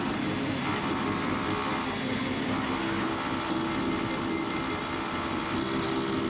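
Motorcycle engine running at road speed under heavy wind and road noise on a bike-mounted microphone, the engine note shifting a little in pitch as it goes.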